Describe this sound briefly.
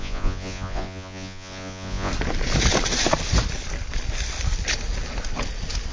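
Mountain bike (a Giant Reign 2 LTD 2017) ridden fast down a dirt and leaf-covered forest trail: wind buffets the microphone under a rush of tyre noise, with the chain and frame rattling and knocking over roots and rocks.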